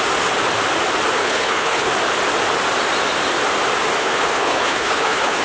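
A steady, even rushing noise with no breaks, like running water, carried under the closing credits.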